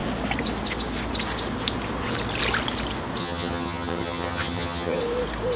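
Water trickling and dripping, with small splashes, as a landed mirror carp is lowered back into the lake and released. A sharp click near the end.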